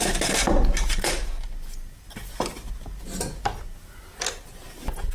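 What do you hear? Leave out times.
Handling noises of assembling a plywood router mount: small clicks and scrapes of bolts and wing nuts against plywood clamp rings holding a DeWalt router motor.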